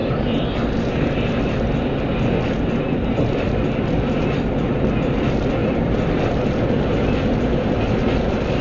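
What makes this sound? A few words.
car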